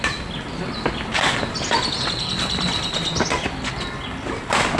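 Badminton rackets hitting a shuttlecock during a doubles rally: sharp snapping hits, two loud ones about three seconds apart with fainter ones between.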